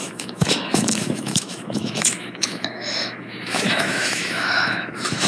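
Handling and movement noise: soft rubbing and scattered clicks as the recording phone is moved about, with one sharp knock at the very end.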